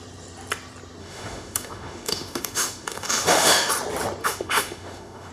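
Close-up eating of seafood-boil blue crab by hand: scattered small clicks and cracks of shell being picked apart, then a louder wet sucking and slurping from about three to four and a half seconds in as fingers and crab meat go to the mouth.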